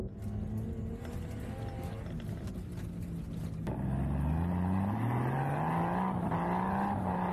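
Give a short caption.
Nissan RB20DET turbocharged 2.0-litre straight-six in a 240SX, revving hard under load. The revs climb and fall repeatedly.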